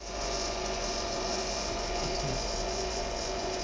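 Steady electrical hum with a few held tones and a high hiss from the running equipment of a laboratory ECR-CVD vacuum system.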